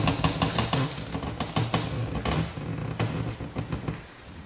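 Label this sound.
knife on wood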